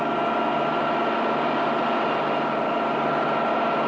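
Old Peterbilt truck's engine idling, a steady drone that holds one pitch without revving.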